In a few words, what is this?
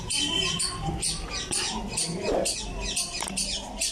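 squirrel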